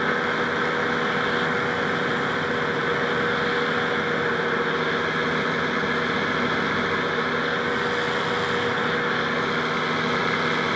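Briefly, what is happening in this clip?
Rotax 582 two-stroke twin engine of a powered parachute running steadily at a constant speed.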